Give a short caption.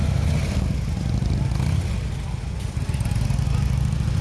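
Harley-Davidson touring motorcycles' V-twin engines running at low revs as they ride slowly past, a steady low rumble.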